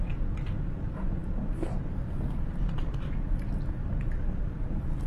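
Eating sounds of braised beef bone marrow: soft wet chewing and squishing with small irregular clicks, over a steady low hum.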